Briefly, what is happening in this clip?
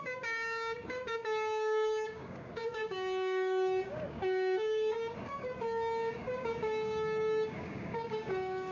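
Tour buses' multi-tone 'telolet' air horns playing a tune.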